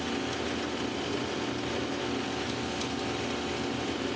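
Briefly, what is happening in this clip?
Bench lathe running steadily, its motor and drive giving an even whine.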